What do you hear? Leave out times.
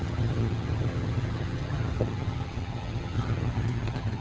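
Newly installed ventilation fan running steadily with a low, even hum; it is pretty quiet.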